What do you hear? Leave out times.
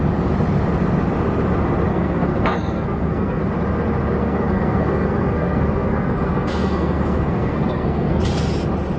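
Diesel-electric locomotive of the KAI CC206 class running steadily close by, its engine hum unbroken, with several short hisses of air.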